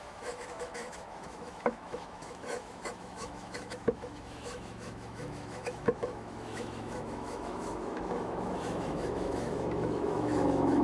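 Kitchen knife slicing the skin off a slab of raw pork belly on a wooden cutting board: blade rasping through the fat with scattered sharp taps and scrapes against the board. A low steady rumble swells over the last few seconds.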